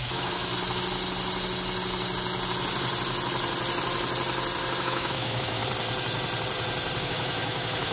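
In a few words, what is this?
power drill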